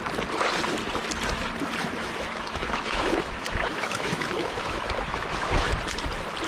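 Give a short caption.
Lake water lapping and splashing around a moving kayak.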